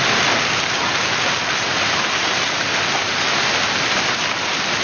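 Heavy rain mixed with hail pouring down onto hard surfaces: a steady, dense hiss.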